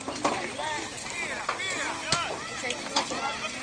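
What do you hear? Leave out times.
Distant shouts and calls of players and spectators across an outdoor soccer pitch, short raised voices coming and going, with a few sharp knocks mixed in.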